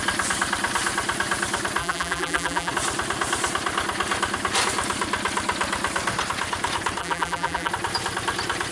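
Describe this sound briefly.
Two-wheel hand tractor's single-cylinder diesel engine running steadily with a rapid, even firing beat, with a few sharp clicks over it.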